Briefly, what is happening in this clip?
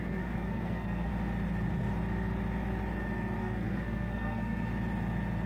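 Small wheel loader's diesel engine running under throttle while the front bucket is worked.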